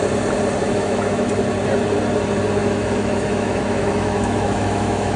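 Pot of water at a hard boil on an electric stove: a steady hiss with a low hum under it, cutting off near the end.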